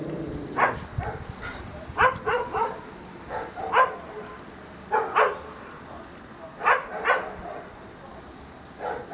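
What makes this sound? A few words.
animal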